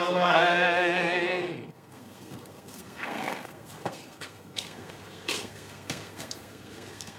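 A crowded room of men singing together in chorus, holding a long wavering note that breaks off abruptly about one and a half seconds in. Then comes a much quieter stable with a horse: a short breathy sound from the horse, and a few light knocks and clicks as it shifts.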